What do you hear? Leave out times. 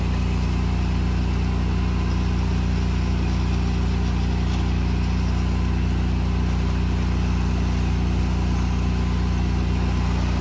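Pressure washer's engine running steadily under load, with a steady hiss of the high-pressure water jet from the wand.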